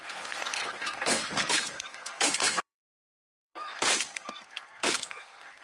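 A flock of wild geese honking overhead, many birds calling over one another, with several short, loud calls standing out. The sound cuts out for under a second about two and a half seconds in.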